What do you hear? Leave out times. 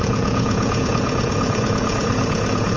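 Piper Cherokee's single piston engine and propeller droning steadily, heard from inside the cockpit during a night approach to land.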